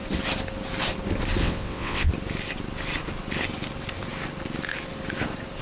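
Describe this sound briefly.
Domestic cat purring while it rubs against a rubber grooming brush.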